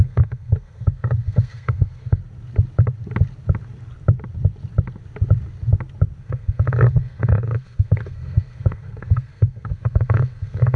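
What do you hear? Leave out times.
Fishing kayak's hull moving through choppy sea, a constant quick patter of water knocking and slapping against it.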